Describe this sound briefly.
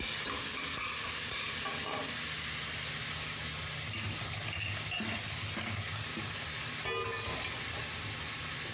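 Food sizzling steadily as it fries in a pan, with a cooking utensil scraping and knocking against the pan now and then as it is stirred.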